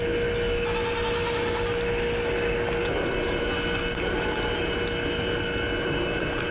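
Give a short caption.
A goat licking a salt wheel held in a hand, giving soft, scattered wet tongue clicks, over a steady electrical hum.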